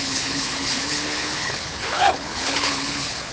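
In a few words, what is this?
small engine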